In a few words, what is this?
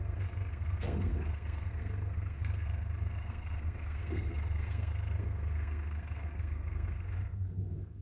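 elevator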